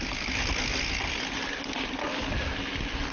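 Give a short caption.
Mountain bike rolling over a rocky dirt trail: tyre noise with the chain and frame rattling and knocking over bumps, and wind rumbling on the camera microphone.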